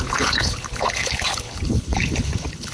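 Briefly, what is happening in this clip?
Hands splashing and sloshing in shallow muddy water, with irregular wet slaps, squelches and trickles as small fish are picked out of the mud.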